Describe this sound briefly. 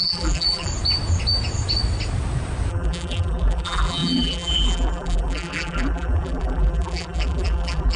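Small songbirds singing and calling outdoors: several bouts of quick, high, repeated chirps with a few falling notes in between, over a steady low rumble.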